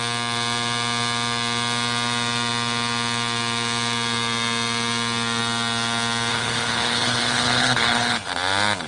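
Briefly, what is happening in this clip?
1949 ED Mk IV 3.46 cc model diesel engine running flat out on a test stand, turning a 12x4 wooden propeller at a steady 7,200–7,300 rpm, running a bit overcompressed.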